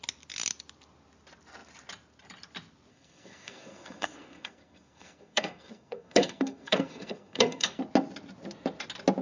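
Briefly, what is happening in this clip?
Hand socket ratchet clicking as it runs a nut down a battery hold-down rod, in quick bursts of strokes.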